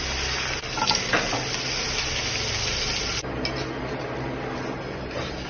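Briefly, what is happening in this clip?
Sauce-brushed sea bass fillets sizzling in a frying pan.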